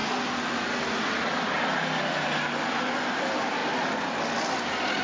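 F1 stock car engines running as several cars race around an oval track, a steady mixed engine drone with no single car standing out.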